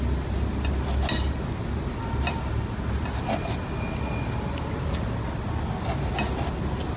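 Knife cutting through a sandwich on a plate, with a few sharp clicks of the blade against the plate, the loudest about a second in, over a steady low hum.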